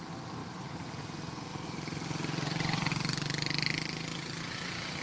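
Heavy diesel engine idling steadily, with a motorcycle engine swelling in as it passes close, loudest about two and a half to three and a half seconds in, then fading.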